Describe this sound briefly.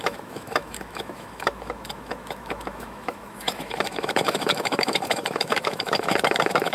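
Ball bearing around a shaft in a scooter engine case clicking and rattling as metal parts move against each other.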